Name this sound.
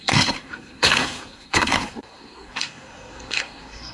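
hoe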